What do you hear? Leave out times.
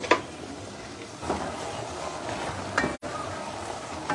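A pot of noodles and vegetables simmering on a gas stove with a steady low hiss, and several short knocks and scrapes as the enamelled cast-iron pot and a wooden spoon are moved on the burner grate.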